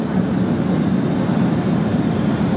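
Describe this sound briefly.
A car ferry's engines and deck machinery running with a steady low drone as the ship pulls away from the pier.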